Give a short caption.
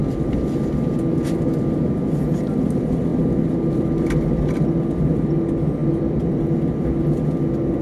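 Cabin noise of an Airbus A320 taxiing with its engines at idle.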